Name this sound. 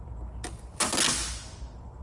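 vinyl film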